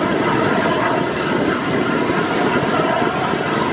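Airbus A319's twin jet engines running at taxi thrust: a steady, loud rush with a faint whine.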